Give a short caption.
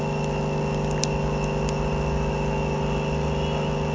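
Steady background hum made of several steady tones.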